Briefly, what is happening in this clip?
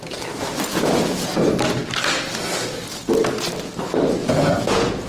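Things being gathered up from a desk and a bag picked up: irregular knocks, taps and rustling.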